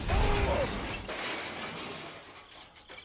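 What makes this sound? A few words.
toy train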